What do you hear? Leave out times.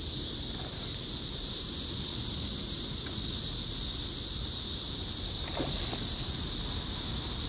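A cicada chorus droning loudly and steadily in one high, unbroken pitch band.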